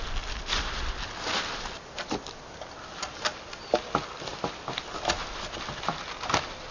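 Rustling and irregular light snapping of dry twigs and branches, a few swishes early on followed by scattered sharp cracks.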